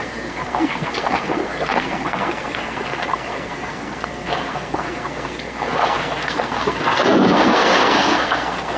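A person jumping off a diving board into a swimming pool: one loud splash about seven seconds in, then churning water that dies away. Before it there is only faint low background noise.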